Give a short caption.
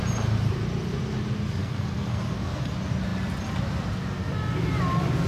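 Steady street traffic noise: motor vehicle engines running with a constant low hum.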